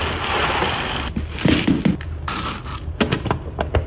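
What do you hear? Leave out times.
Cardboard boxes and packets handled and set down, giving a run of knocks, taps and plastic crinkling.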